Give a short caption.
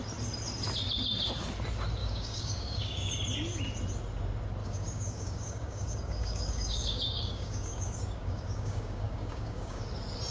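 Birds chirping and calling in repeated short high phrases over a steady low background rumble.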